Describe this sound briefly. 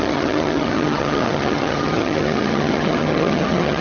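EU07 electric locomotive hauling a passenger train.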